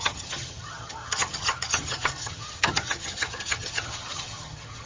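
A blade scraping and knocking along a green bamboo cane, trimming off the nubs left by side branches: a run of irregular sharp clicks and short scrapes.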